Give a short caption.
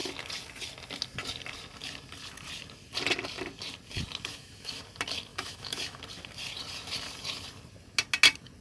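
Peanuts and salt being stirred in a dry metal wok, the nuts and the utensil making irregular small clicks and scrapes against the pan, with a few louder knocks.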